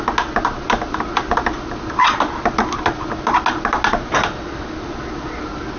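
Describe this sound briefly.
A spoon stirring coffee grounds in a French press, clicking and clinking quickly against the sides of the carafe.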